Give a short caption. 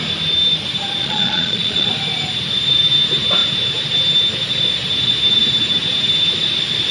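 Cicadas droning in one steady, shrill, high-pitched tone that holds unbroken throughout.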